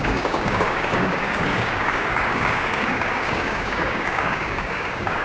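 Audience applauding, a dense patter of many hands clapping that starts to ease off near the end.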